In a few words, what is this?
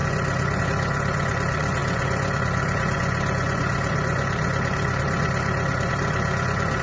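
combine engine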